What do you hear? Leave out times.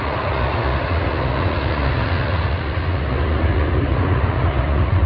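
Boeing 757-200's twin Rolls-Royce RB211 turbofans whining at low power, with a tone that rises in pitch.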